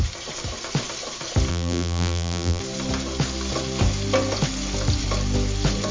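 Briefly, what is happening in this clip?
Sausage chunks and onions sizzling in a stainless steel pot while a wooden spoon stirs them, with irregular scrapes and knocks of the spoon against the pot.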